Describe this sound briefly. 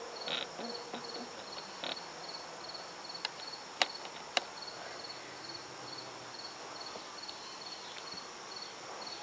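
Crickets chirping in a steady, evenly pulsed rhythm over a constant high insect drone.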